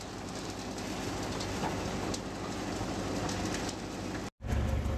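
Concrete pouring from a batching plant's chute into a transit mixer's drum, a steady rushing, rattling noise over a machinery rumble. About four and a half seconds in it cuts off abruptly, and a louder, deeper machine rumble follows.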